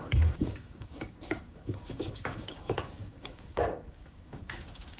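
Hands handling a cardboard drink carton and a small stainless-steel pot on a kitchen counter: a dull thump about a third of a second in, then light clicks and rubbing as the carton is opened, with a sharper click near four seconds.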